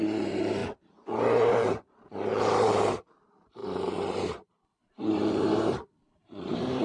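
Polar bear calling in a rapid series of short, low-pitched roars, about seven in a row, each under a second long with brief pauses between.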